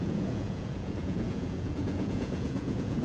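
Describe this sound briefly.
Double-stack container cars of a Union Pacific freight train rolling past, a steady rumble of steel wheels on the rails with clickety-clack from the rail joints.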